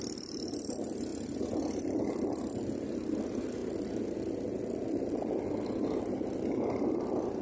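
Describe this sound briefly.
Steady rushing noise of a moving vehicle on a road, with some rattling.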